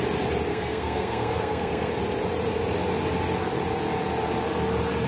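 Several bumper boats' small motors running steadily together, with the water they churn.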